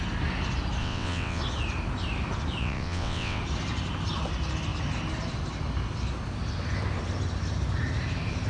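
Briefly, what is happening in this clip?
Street background noise.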